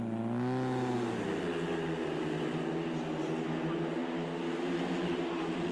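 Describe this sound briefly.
Racing engines in several cuts.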